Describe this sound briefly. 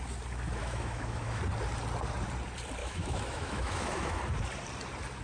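Wind buffeting the microphone.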